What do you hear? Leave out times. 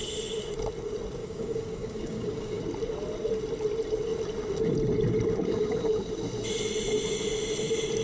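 A scuba diver breathing through a regulator underwater: about four slow breaths, each a high hiss alternating with a low rumble of exhaled bubbles, over a steady hum.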